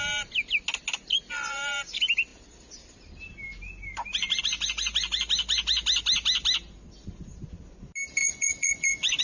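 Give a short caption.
Black-winged myna singing.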